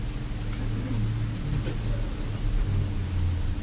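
A steady low hum, with faint scratches of a pen drawing on paper.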